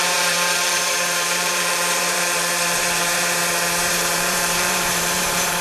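DJI Mavic 3 Pro quadcopter hovering, its propellers giving a steady, even whine made of many stacked tones over a low hum.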